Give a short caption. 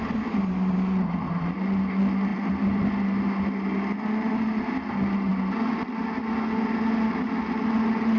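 Electric boat motor running on a 4S battery and whining as the throttle changes.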